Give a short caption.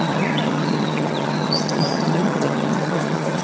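Outdoor wetland ambience.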